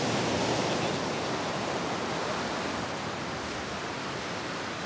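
Steady wash of ocean surf and wind, a continuous even noise easing slightly in level.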